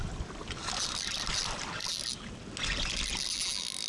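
Shimano Nasci 1000 spinning reel being cranked in two short spells of retrieve as a soft shrimp lure is worked back through the water.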